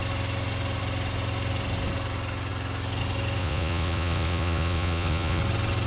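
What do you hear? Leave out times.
A truck engine idling steadily.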